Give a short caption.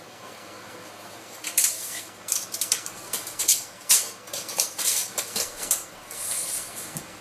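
A steel tape measure being pulled out and held across a door: scattered light clicks and rattles.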